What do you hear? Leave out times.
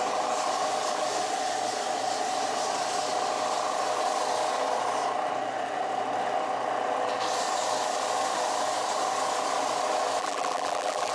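Central Machinery 4-by-36-inch belt and disc sander running with a steady motor hum, its 120-grit belt grinding a wooden bench slat.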